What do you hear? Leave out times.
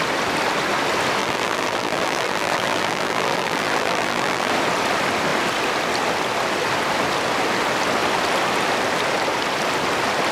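Shallow river rushing over rocks in a small rapid, heard from just above the water: a steady, even rush and splash with no breaks.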